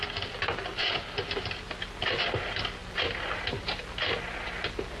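A string of uneven sharp clicks and light knocks, about one or two a second, as small objects are handled.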